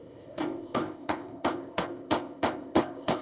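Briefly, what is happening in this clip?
Ball-peen hammer striking a perforated metal strap clamped in a bench vise, bending it over to form a lamp yoke.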